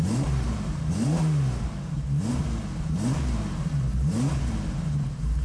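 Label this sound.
car engine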